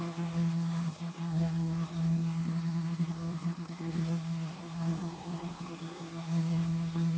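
Electric random orbital sander sanding a plexiglass sheet, its motor giving a steady hum that swells and dips in strength as the pad is pushed across the sheet.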